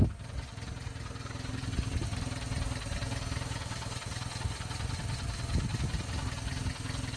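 Subaru Sambar's EN07 four-cylinder engine idling steadily, heard close at the open engine bay. There is a single loud low thump just under half a second in.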